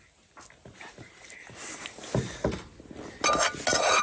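A spatula scraping and knocking against a saucepan while rice is served from it onto a plastic plate. There are two sharp knocks about two and a half seconds in, then a quick run of clicks and scrapes near the end.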